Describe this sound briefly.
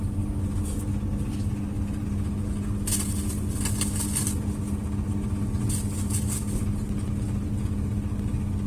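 A steady low motor hum, like an engine running.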